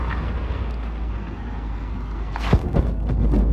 Soundscapes > Urban
Car passing recording 2
Road, Cars, Transport